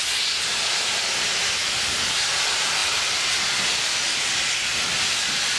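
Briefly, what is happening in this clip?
Steady, loud hiss of steam from a steam locomotive while a rake of coaches is moved slowly along the track.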